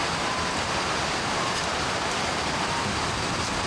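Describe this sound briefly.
Steady rushing noise of running water with no distinct events.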